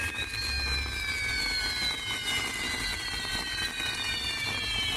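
Spinning firework wheels on a pyrotechnic castillo tower, their whistles sounding together as several shrill tones that slowly fall in pitch over a dense crackle of burning sparks.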